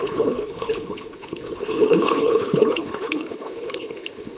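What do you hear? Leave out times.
Water heard underwater: a muffled, gurgling wash that swells and fades irregularly, with faint scattered ticks.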